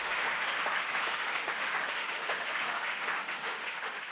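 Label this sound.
audience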